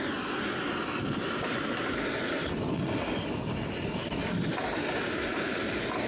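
Handheld butane torch burning with a steady hiss that starts abruptly, held to charcoal and a plastic bag to light them. A sharp click near the end.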